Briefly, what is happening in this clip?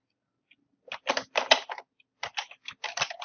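Typing on a computer keyboard.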